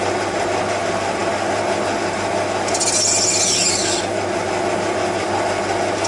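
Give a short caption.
Metal lathe running steadily with its motor and gearing humming, while a turning tool cuts a brass rod. The cuts come as spells of high, hissy squealing.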